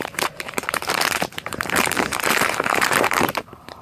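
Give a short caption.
Thin pink plastic toy wrapper crinkling and rustling in the hands as it is pulled open, in quick dense crackles.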